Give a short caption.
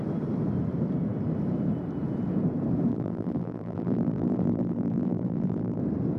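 Wind buffeting the microphone: a steady low rumble that swells and dips.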